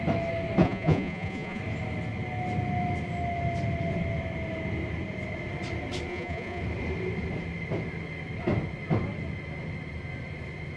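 Keio Series 5000 electric train running, heard inside the car: the traction motor whine falls slowly in pitch over a steady rumble of wheels on rail, a sign of the train slowing. A steady high tone sits above it, and two pairs of clacks sound as the wheels cross rail joints, about half a second in and about eight and a half seconds in.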